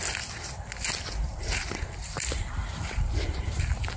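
Footsteps walking over grass and sandy ground, irregular, with a few sharp crunches and dull low thuds.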